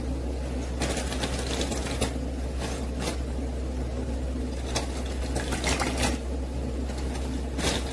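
A lemon half squeezed by hand over a glass measuring cup: scattered soft squelches, clicks and drips of juice, the loudest about six seconds in, over a steady low hum.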